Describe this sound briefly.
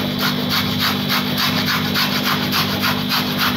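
Boiled potato being grated on a metal hand grater over a steel plate.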